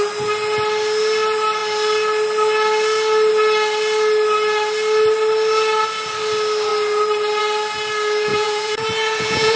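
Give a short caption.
Electric random orbital sander running on a wooden tabletop.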